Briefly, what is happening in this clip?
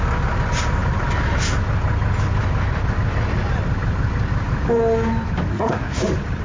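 Heavy diesel truck engine running.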